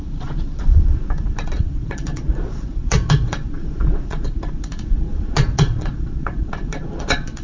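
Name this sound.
car jack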